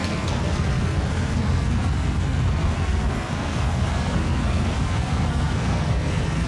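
Wind buffeting the microphone over rushing, wake-churned sea water, with a steady low rumble of motorboat engines from the surrounding spectator boats.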